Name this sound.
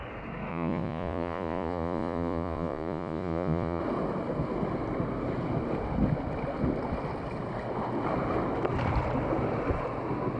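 water slide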